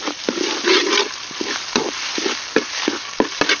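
Metal spatula scraping and knocking against a metal wok as it stirs minced garlic and chili paste frying in oil, with a light sizzle underneath. The knocks come irregularly, about a dozen of them.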